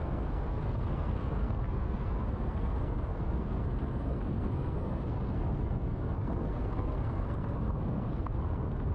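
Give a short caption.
Steady rumble of a vehicle driving, with heavy wind buffeting on the microphone over the road noise.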